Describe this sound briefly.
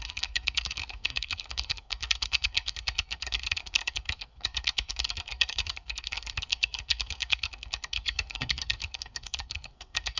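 Fast touch typing on a minipeg48, a tiny 4x12 ortholinear keyboard with low-profile Choc switches, CFX keycaps and an aluminum case.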